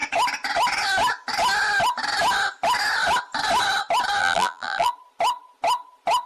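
White-breasted waterhen calling: a rapid series of loud, hooked notes, harsh and raspy through the middle, then clean single notes about twice a second from about four and a half seconds in.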